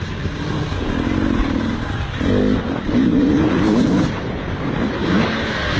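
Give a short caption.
Dirt bike engine revving hard and easing off over and over.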